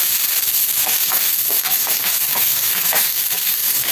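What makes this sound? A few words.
frying oil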